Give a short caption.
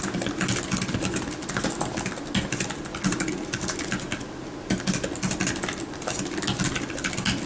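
Fast, continuous typing on a Lenovo ThinkPad X1 Carbon laptop keyboard: a quiet, dense run of light key clicks from its scissor-switch keys.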